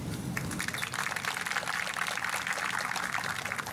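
Audience applauding, the clapping coming in about a second in and going on steadily.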